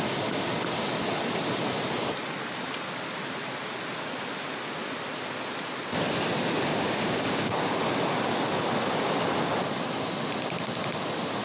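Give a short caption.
Steady rushing water of a rocky forest stream, with a few light clicks and one sharp knock.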